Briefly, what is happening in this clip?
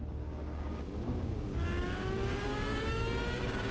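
Honda CBR1000RR superbike's inline-four engine revving: two short rising bursts.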